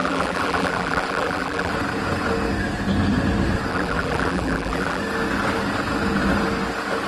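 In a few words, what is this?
motorcycle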